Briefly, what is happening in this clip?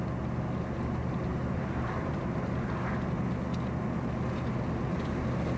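Steady road noise inside a moving car's cabin: tyres on the pavement with a low engine hum.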